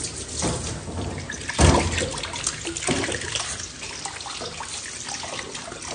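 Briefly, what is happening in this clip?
Water splashing and trickling in a plastic tub of soapy water as a small dog is washed and rinsed with a grooming sprayer, with a few sharp knocks now and then.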